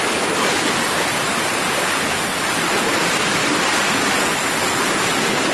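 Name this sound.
surf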